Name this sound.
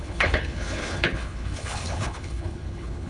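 wood handling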